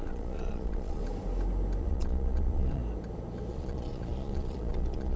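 Cabin noise inside a Mercedes-Benz 4x4 moving off at low speed: a low engine and tyre rumble that grows louder about a second in as the car pulls away, with a few faint clicks.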